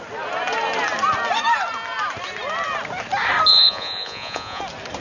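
Several people on a football sideline shouting and cheering over one another during a running play, with a referee's whistle blown briefly about three and a half seconds in.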